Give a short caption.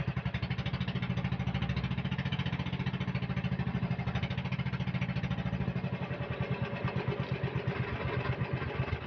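Small outrigger boat's engine running steadily with a fast, even putter.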